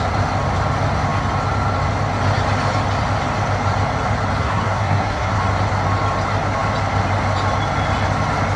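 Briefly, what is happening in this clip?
Diesel engines of Caterpillar 583 sideboom tractors running steadily.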